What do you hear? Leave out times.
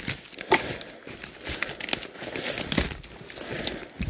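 Footsteps pushing through dry conifer brash and fallen twigs, with irregular crackling and snapping.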